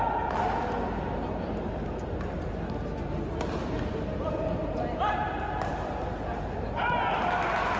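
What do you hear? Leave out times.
Badminton rally.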